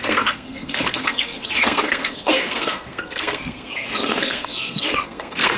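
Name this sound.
birds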